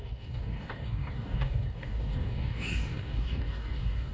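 Wind buffeting the microphone of a handlebar-mounted camera on a moving bicycle: a steady low rumble, with a few light clicks from the bike.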